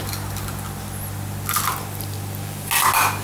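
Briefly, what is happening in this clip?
An egg being broken apart and emptied into a small glass bowl: faint crunches of eggshell and a few soft clicks and taps.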